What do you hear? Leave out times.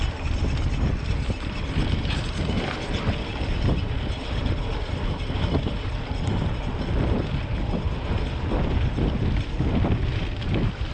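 Heavy wind noise on the microphone of a camera riding along on a mountain bike, with steady rumble and many small knocks and rattles from the trail.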